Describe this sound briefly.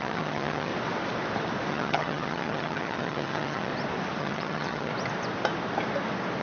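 Steady rush of a shallow river running over rocks and rapids, with a few sharp clicks.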